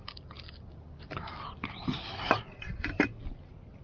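A man biting into and chewing a hot pie-iron pizza pocket with a crisp toasted crust, heard as irregular short crunches and mouth clicks.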